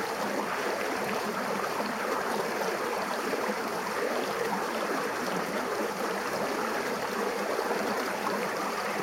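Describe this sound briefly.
Steady rush of shallow river rapids running over rock ledges.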